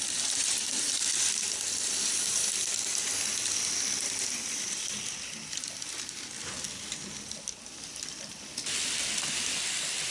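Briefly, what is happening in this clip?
N gauge model electric trains running on the layout's track.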